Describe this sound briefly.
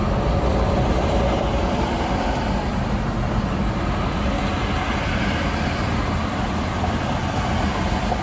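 Car driving at highway speed: steady tyre and road rumble with engine hum.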